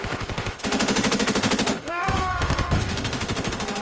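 Automatic weapons fire in a film battle: scattered shots, then a long, fast, even burst about half a second in, followed by more shots.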